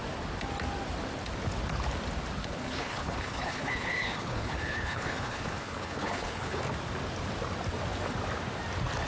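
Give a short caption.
Light lapping of shallow water against a small boat's hull, with a few sharp clicks and knocks from handling a small outboard motor on the stern.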